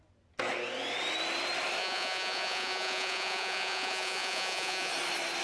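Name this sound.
miter saw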